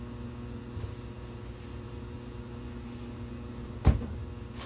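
Steady low electrical hum, with a single sharp knock about four seconds in and a short rustle just before the end.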